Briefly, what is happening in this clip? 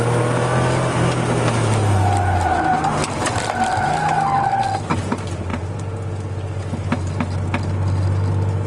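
Porsche 911 Carrera 3.2's air-cooled flat-six heard from inside the cabin under hard driving, its pitch climbing and dropping several times through acceleration, gear changes and braking.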